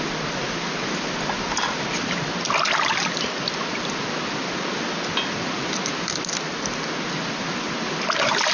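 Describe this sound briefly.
River water running steadily, with three short louder bursts.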